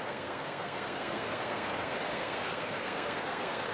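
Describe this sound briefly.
Shallow, rocky river rushing and foaming over stones and ice.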